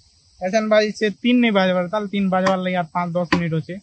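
A man speaking, starting after a brief near-silent pause of under a second.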